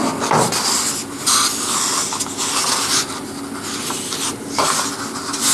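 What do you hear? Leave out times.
A sheet of 80 g/m² office paper being folded in half and pressed flat by hand: soft rustling and rubbing as palms slide over the paper and the crease is smoothed down.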